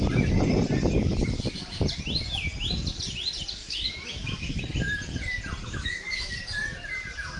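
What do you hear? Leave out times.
Several white-rumped shamas (murai batu) singing at once: dense, overlapping runs of rapid whistles and chirps.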